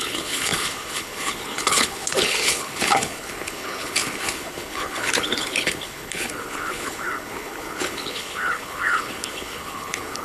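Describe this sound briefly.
Split firewood clacking now and then as pieces are stacked by hand into a pile.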